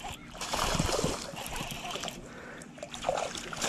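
A small hooked bass splashing and thrashing at the water's surface as it is reeled in close to the bank, in irregular bursts that are strongest in the first second and a half.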